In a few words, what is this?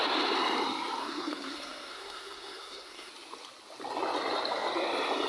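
waves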